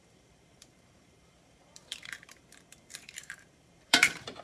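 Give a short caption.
Eggs knocked against the rim of a bowl and cracked open.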